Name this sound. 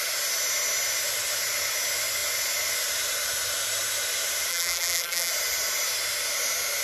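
hot-air blower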